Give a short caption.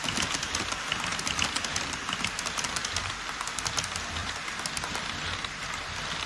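HO scale model trains running across a truss bridge.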